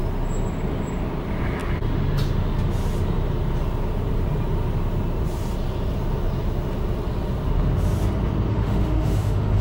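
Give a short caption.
London double-decker-route bus driving between stops, heard from inside: a steady low engine and road rumble with scattered rattles and knocks from the bodywork and fittings.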